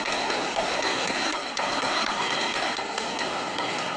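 Arena crowd clapping and banging inflatable thundersticks after a won rally: an irregular clatter of sharp bangs, about three a second, over a steady background of crowd noise.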